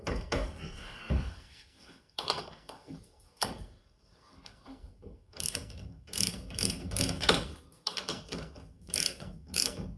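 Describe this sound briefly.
Socket ratchet with a 17 mm socket clicking in short repeated runs as the scooter's clutch nut is run down onto the spindle, snugged up before final torquing.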